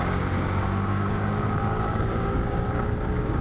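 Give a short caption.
Motorcycle engine running under way, its pitch rising and falling with the throttle.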